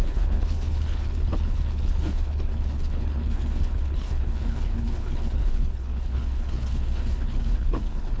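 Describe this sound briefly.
Steady low rumble of road noise heard from inside a moving car's cabin, with tyres running on a wet road, and a few faint ticks scattered through it.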